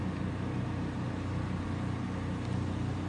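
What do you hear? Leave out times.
An engine running steadily with a low, even drone, and a few sharp clicks over it.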